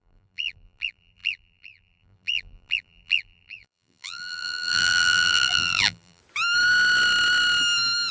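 Marmot calling: a quick run of about eight short, sharp chirps, then two long, steady, high whistles of nearly two seconds each, separated by a brief gap. The long whistles are the loudest part.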